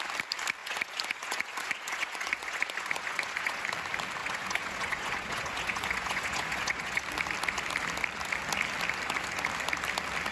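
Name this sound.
applause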